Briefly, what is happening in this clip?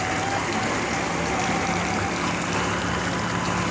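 Heavy rain falling steadily on wet ground and debris, a dense even hiss.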